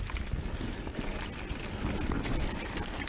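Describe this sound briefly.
Electric mountain bike rolling over a rough, rocky dirt trail: a steady low rumble of tyres and wind on the microphone, with scattered sharp knocks and rattles from the bike jolting over stones.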